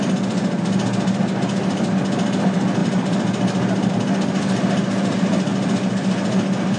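Steady low hum with an even hiss behind it, the background drone of a small room, unchanging throughout.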